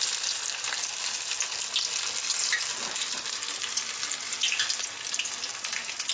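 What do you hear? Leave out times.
Battered borage leaves deep-frying in hot sunflower oil in a steel pot: dense, steady sizzling and crackling.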